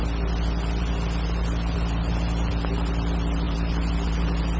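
Steady low hum and hiss of an old film soundtrack, even throughout, with no clicks or shots.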